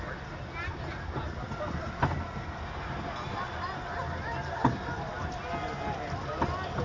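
Junior roller coaster train climbing its lift hill: a steady rumble with sharp clanks every couple of seconds, under riders' voices.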